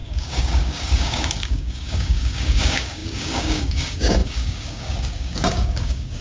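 Small plastic seasoning sachets being torn open and squeezed out by hand, the plastic crinkling and rustling with a few sharp clicks.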